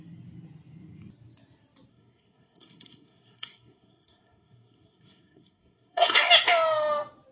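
Alexandrine parakeet giving one loud, harsh squawk lasting about a second, near the end, after a few faint clicks.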